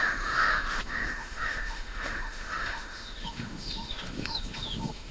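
Crows cawing repeatedly, harsh calls about two a second, in an outdoor ambience. In the second half a smaller bird gives thin, falling chirps.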